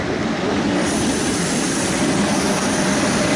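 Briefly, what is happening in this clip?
Freight train of oil tank wagons, hauled by an electric locomotive, passing close by.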